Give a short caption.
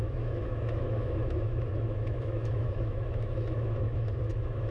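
Steady wind rumble and tyre noise on a bicycle-mounted action camera as the road bike rolls along a smooth paved path.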